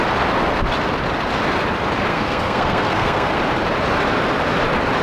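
Firecrackers and fireworks going off continuously in the distance, merging into a dense, steady crackle. One sharper bang comes about a second in.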